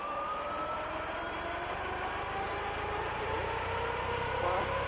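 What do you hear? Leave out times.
Radio-controlled helicopter spooling up on the ground.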